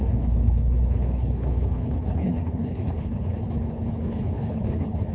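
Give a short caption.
Dennis Enviro500 MMC double-decker bus engine and drivetrain heard from inside the upper deck, with a low rumble.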